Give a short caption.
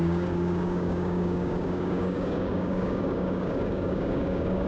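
Sea-Doo jet ski engine running steadily under way, over a rush of noise.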